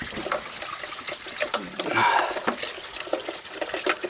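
Engine coolant trickling and splashing as the thermostat is pulled from the Mazda MX-5's engine, with irregular clicks and knocks of metal parts and tools, and a brief splash about two seconds in.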